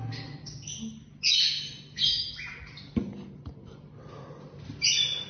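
Lovebirds giving about five short, harsh squawks, with a single knock near the middle as the stuck nest box is worked open.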